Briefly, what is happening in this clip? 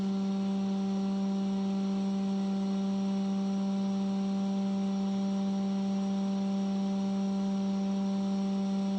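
Hot air rework station blowing steadily, heating the solder of an M.2 connector to desolder it: a constant hum with its overtones over a soft rush of air.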